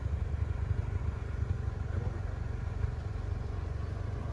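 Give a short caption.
Steady low rumble of a motor vehicle's engine running at low speed.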